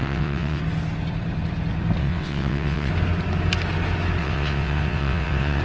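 Vehicle engine running as it drives along a gravel road, heard from inside the cab; its low hum drops to a lower note about halfway through, with a few faint ticks.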